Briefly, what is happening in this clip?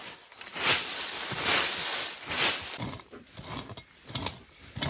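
Tent pegs being knocked into the forest floor with a small hand tool: rustling of dry leaves and tent fabric with a few sharp knocks.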